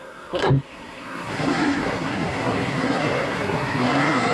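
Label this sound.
car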